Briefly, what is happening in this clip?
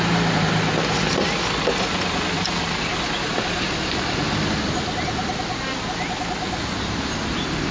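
Road ambience.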